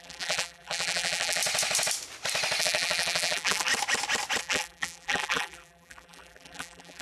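Airsoft rifles firing two long full-auto bursts of rapid clicking snaps, the second about three seconds long, followed by a few scattered single shots.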